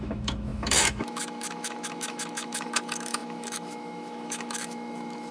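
Ratcheting combination wrench clicking rapidly as it turns the mower deck's height adjuster nut, raising the deck. Two sharper knocks in the first second, then a run of quick small ticks.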